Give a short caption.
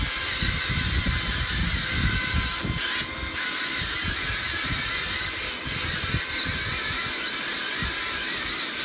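Wall-climbing RC toy car's suction fan running with a steady whirring hiss, its pitch wavering a little as the car drives, over irregular low rumbling.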